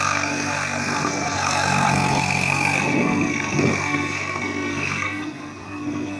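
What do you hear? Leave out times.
Swaraj 744 FE tractor's three-cylinder diesel engine running steadily as it pulls through a flooded, muddy field.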